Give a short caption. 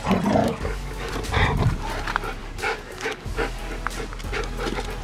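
Several Siberian huskies panting as they crowd together, with a few short louder bursts of noise.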